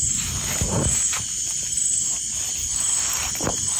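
Steady high-pitched chirring of night insects, crickets, with soft crinkles and knocks of fish being pushed around on a plastic sack by hand, one sharper knock near the end.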